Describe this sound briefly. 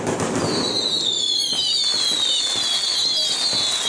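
Daytime fireworks going off in a continuous crackling barrage.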